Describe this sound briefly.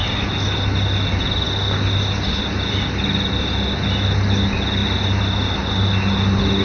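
Insects trill steadily in a high, fine pulsing tone.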